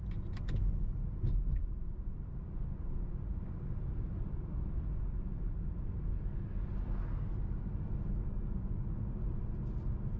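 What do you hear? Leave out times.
A car driving on the road: a steady low rumble of engine and tyres, with a few faint clicks.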